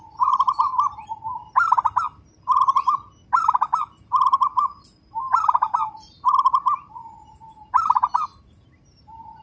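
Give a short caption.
Zebra dove (perkutut) singing: bursts of rapid, tightly packed staccato coos.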